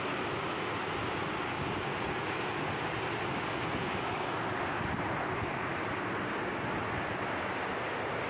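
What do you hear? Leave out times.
Flash floodwater rushing in a torrent down a rocky slope: a loud, steady rush of water.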